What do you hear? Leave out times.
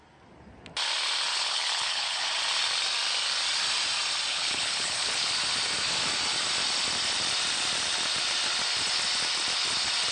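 Power saw cutting through the old metal valve fitting in a cast iron radiator's end.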